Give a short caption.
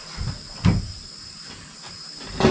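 Hand bow saw cutting through a wooden board in quick back-and-forth strokes. A few wooden knocks come first.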